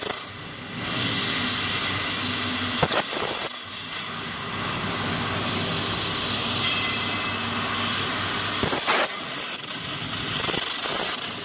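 Fiber laser cutting machine cutting thin sheet metal: a steady hiss of assist gas blowing through the cutting nozzle, dipping briefly now and then, with two sharp pops about three and nine seconds in.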